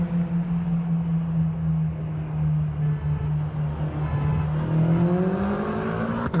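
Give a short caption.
BMW M6 twin-turbo V8 engines pulling hard at highway speed, the revs climbing and dropping back at each upshift, with wind and road noise. The sound is heard from inside one of the cars as the two run side by side.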